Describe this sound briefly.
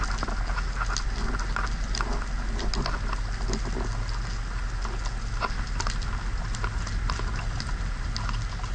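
Underwater ambience picked up by the camera.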